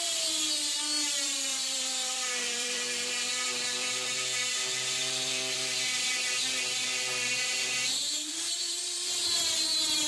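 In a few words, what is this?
router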